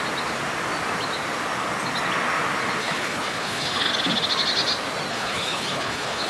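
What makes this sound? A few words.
songbird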